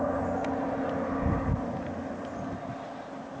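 A steady low mechanical rumble, like a distant motor vehicle, slowly fading away, with a brief low bump about a second in.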